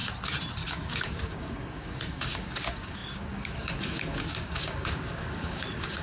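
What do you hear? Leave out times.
A deck of tarot cards being shuffled by hand: a run of soft, irregular clicks and flicks as the cards slide past one another.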